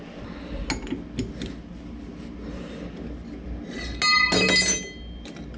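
Metal clinks of a chuck key being worked in a lathe's four-jaw chuck to release a steel shaft, with a loud ringing metal clang about halfway through.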